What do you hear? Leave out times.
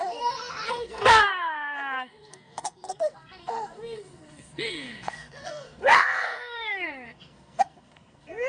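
Infant laughing and squealing in bursts.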